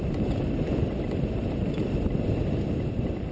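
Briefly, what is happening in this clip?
Loud, steady wind buffeting and rumble on a helmet-mounted GoPro Hero 2 as a mountain bike rolls fast down a dirt track, with faint ticks of gravel under the tyres.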